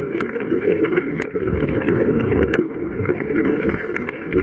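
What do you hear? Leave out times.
Underwater sound picked up by a diver's camera: a steady, rumbling wash of water and bubbles, with a few sharp faint clicks.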